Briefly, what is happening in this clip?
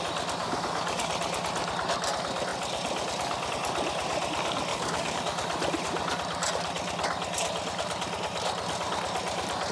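Two-wheel hand tractor's single-cylinder diesel engine running steadily under load as the cage-wheeled tractor works through deep flooded mud.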